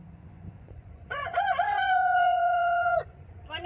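A rooster crowing once. About a second in, a few short broken notes lead into one long held note that ends abruptly.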